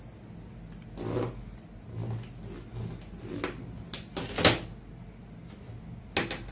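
A long ruler handled on a cutting table over folded fabric: soft scrapes and a handful of sharp knocks, the loudest about four and a half seconds in and another near the end.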